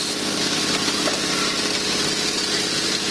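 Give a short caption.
Automatic needle-bearing assembly machine running: a steady, even mechanical hum with a dense noise layer above it that does not let up.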